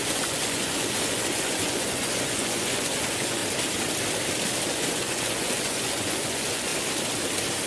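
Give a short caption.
Running water rushing steadily, an even hiss with no breaks or changes.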